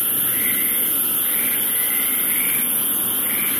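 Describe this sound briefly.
Outdoor night ambience.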